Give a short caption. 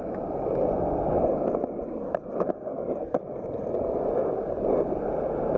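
Skateboard wheels rolling on rough concrete: a steady, loud rolling rumble, broken by a few sharp clicks.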